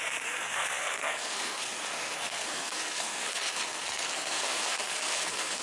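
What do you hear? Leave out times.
Hand-held sparklers fizzing with a steady, dense crackle, over a crackling campfire.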